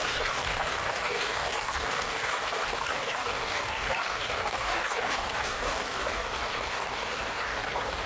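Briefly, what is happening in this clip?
Small woodland creek running over stones: a steady trickling, splashing flow of water.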